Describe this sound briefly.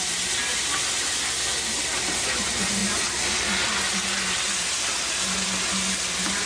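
Hot cast-iron skillet of browned gravy base sizzling with a loud, steady hiss while it is stirred, with steam coming off the pan.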